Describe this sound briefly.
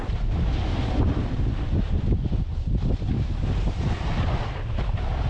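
Wind rushing over a camera microphone moving quickly downhill, mixed with the hiss and scrape of snowboard edges on snow.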